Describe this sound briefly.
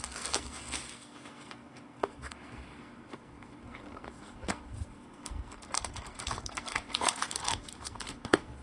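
A trading card box and its foil-wrapped pack being torn open and handled: faint, intermittent tearing and crinkling of the wrapper, with light clicks and rustles of cardboard and cards, over a faint steady hum.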